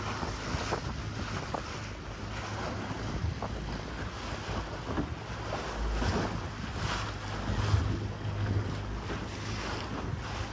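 Small open motorboat running at speed: wind buffeting the microphone and water rushing and splashing along the hull over a low, steady drone.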